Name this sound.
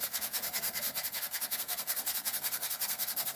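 toothbrush scrubbing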